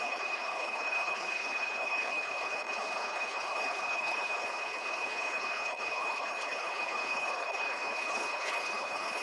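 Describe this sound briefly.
AGC regional railcar running slowly, a steady engine sound with a high steady whine over it.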